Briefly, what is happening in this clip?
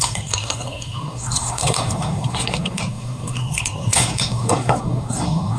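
Marker pen scratching and squeaking on a whiteboard in short strokes as words are written, with a few sharp taps of the pen. A low steady hum runs underneath.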